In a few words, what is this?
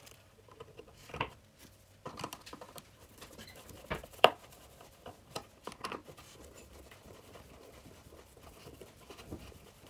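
sewing machine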